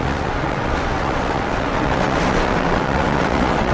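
Steady rushing noise, like moving air or machinery running, a little louder from about halfway through.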